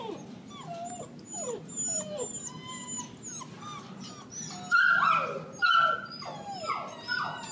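Dogs whining and whimpering in many short, high, falling cries, with two louder yelps about four and a half and five and a half seconds in.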